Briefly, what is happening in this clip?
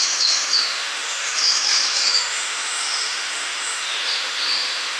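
Small birds chirping and twittering over a steady hiss.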